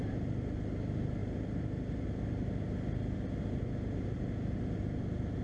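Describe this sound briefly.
Skyranger Classic microlight's engine and propeller droning steadily, heard from inside the cockpit in flight.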